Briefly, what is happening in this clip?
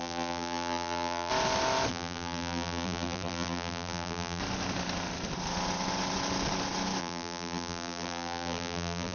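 Vintage race car's engine at racing speed, heard from an onboard camera.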